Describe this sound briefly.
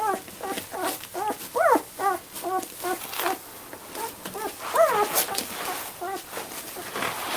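Twelve-day-old Samoyed puppies whimpering and squeaking.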